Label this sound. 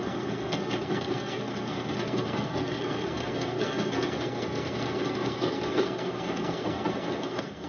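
drill press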